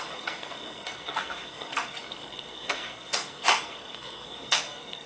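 Irregular light clicks and taps, about nine in all, as the presser foot is unclipped from and fitted to the quick-release foot shank of a Bernina Record 930 sewing machine.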